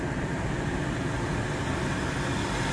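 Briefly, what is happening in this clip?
Car interior road noise while driving: a steady rumble of engine and tyres on the road.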